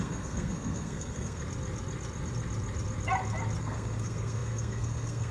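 A dog barks twice, about three seconds apart, over a steady low hum and a faint, steady high whine.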